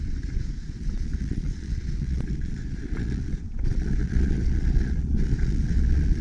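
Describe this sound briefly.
Wind rushing over a helmet or handlebar camera's microphone on a fast ski-bike descent, mixed with the skis hissing and scraping over packed snow.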